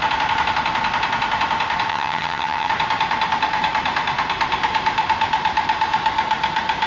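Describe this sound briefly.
RFID dry-inlay laminating machine running at speed: a rapid, even mechanical clatter over a steady whine.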